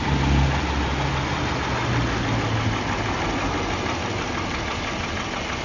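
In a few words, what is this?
car engine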